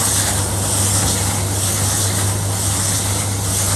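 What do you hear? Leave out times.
Tractor engine running at a steady speed while pulling a Kuhn FBP 3135 baler-wrapper, with a constant low hum and a regular clatter from the machinery. It grows slightly fainter as the rig moves away.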